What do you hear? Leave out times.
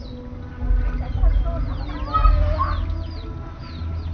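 Chickens clucking in the background, over a steady run of short, high, falling chirps repeating throughout, with a low rumbling that comes and goes in bursts.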